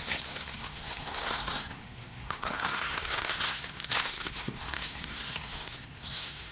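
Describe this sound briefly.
Newspaper crinkling and rustling in irregular bursts as it is folded and rolled around vegetables by hand.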